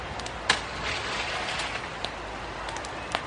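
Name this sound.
chopping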